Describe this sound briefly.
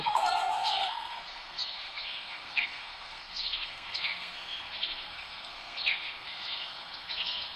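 Small birds chirping and twittering busily and without a break.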